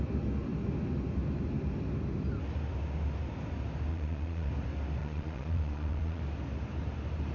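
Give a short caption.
Cabin noise of an Embraer E190-E2 airliner in flight: a steady, loud rumble of the engines and airflow.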